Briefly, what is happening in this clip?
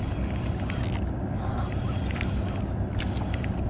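Steady low rumble of a small fishing boat on the water.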